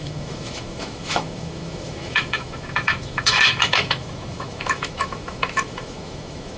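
Scattered metallic clinks and clicks of bolts and hand tools being handled while fitting bolts on an engine. The loudest is a sharp clink about three and a half seconds in, with another cluster of clicks near the end.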